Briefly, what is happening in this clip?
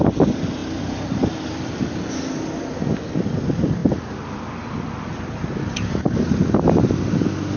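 Alexander Dennis Enviro200 Euro 5 single-deck bus idling at a high RPM, a steady engine tone with repeated swells as it moves off.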